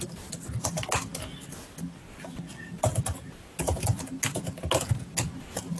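Typing on a computer keyboard: soft, irregular key clicks in short runs, with a pause of about a second partway through.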